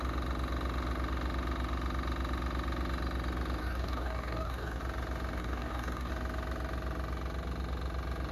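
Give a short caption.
Walk-behind double-drum vibratory roller with a Yanmar single-cylinder diesel engine running steadily as it rolls over broken rubble and gravel, with a fast, even low pulse.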